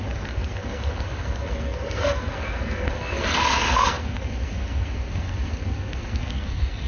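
A steady low rumble, with a short whirring burst from the RC crawler's drivetrain about three seconds in, as the truck climbs over the crest of a wooden ramp. A fainter burst comes a little before that.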